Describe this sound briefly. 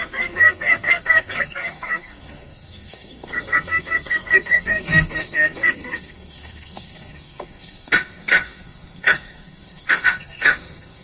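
Junglefowl call played from an MP3 player as a lure.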